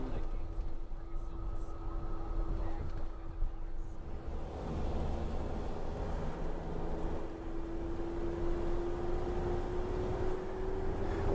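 Motorhome cabin noise while driving: a low road and engine rumble with a steady whine that rises slightly in pitch near the end.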